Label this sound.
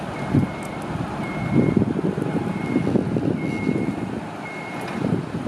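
backup alarm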